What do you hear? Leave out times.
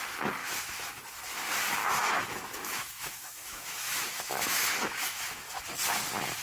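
A soapy HDX sponge squeezed and kneaded by gloved hands in thick suds.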